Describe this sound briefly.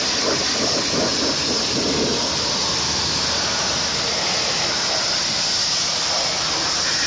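Kärcher pressure washer running, a steady loud hiss of its high-pressure water jet spraying over the surfaces of a car's engine bay, with the machine's pump hum low underneath.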